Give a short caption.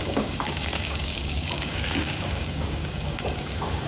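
Steaks and vegetable kebabs sizzling on a charcoal grill as oil is squeezed over them, a steady hiss with a few sharp pops.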